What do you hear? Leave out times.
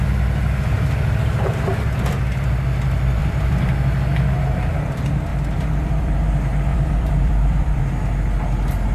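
AM General Humvee's diesel V8 engine running as the vehicle drives, a steady low drone heard from inside the cab.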